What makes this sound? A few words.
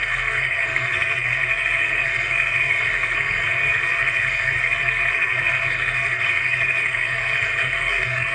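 dragster engine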